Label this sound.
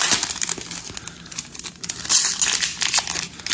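card pack wrapper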